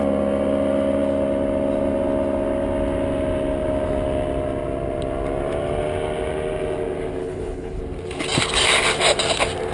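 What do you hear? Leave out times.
Paramotor engine droning in flight, its pitch dipping and rising several times as the throttle is worked.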